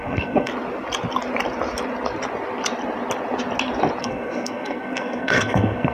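Close-up wet chewing: a person eating a mouthful of rice and meat curry, with many small clicks and smacks of the mouth. A louder burst of clicks comes just before the end.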